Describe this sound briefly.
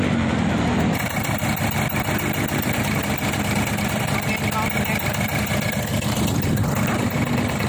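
Paramotor trike engine and propeller running at full power on takeoff. Its drone wavers in pitch and fades as it climbs away.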